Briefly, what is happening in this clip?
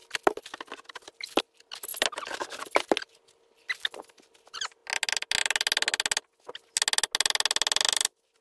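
Repeated bursts of scratchy rustling and scraping, with a few sharp clicks, from hands working under a wooden stair step among dry leaves.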